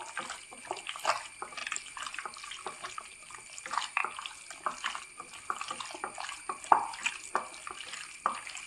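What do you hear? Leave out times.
Hands squishing and kneading raw chicken pieces in a thick yogurt-and-spice marinade in a glass bowl: irregular wet squelches and slaps.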